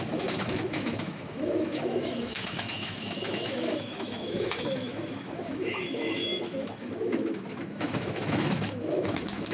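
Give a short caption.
A flock of Deobandi pigeons cooing continuously over one another, with frequent wing flaps as birds flutter about.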